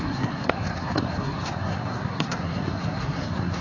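Tennis ball struck by rackets and bouncing on a hard court during a rally: a series of sharp pops at uneven spacing, the loudest about two and a half seconds in, with running footsteps on the court.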